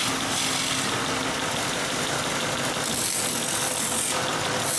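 Wood lathe running with a steady motor hum while a hand-held turning chisel cuts a spinning wooden spindle, giving a hissing scrape that comes and goes, strongest at the start and for about a second from three seconds in.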